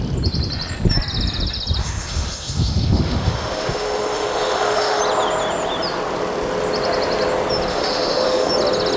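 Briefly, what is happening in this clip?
Rural outdoor ambience: small birds chirping in short repeated trills, over a low uneven rumble.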